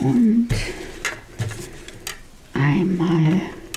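A few sharp clicks and knocks of a clear plastic set square and a scoring tool on a cutting mat as the cardstock and ruler are shifted. A wordless murmur of a woman's voice comes briefly near the start and again about three seconds in.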